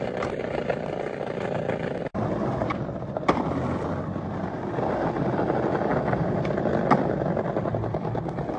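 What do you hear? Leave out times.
Skateboard wheels rolling over pavement, with sharp clacks of the board striking the ground. The rolling sound changes abruptly several times as one street clip cuts to the next.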